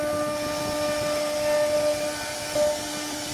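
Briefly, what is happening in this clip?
CNC router spindle running with a steady high whine while its router bit carves a relief pattern into a wooden panel. The hiss of cutting rises and falls again and again as the bit moves through the wood.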